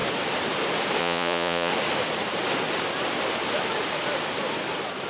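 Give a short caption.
Niagara Falls: a steady rush of water pouring over the falls.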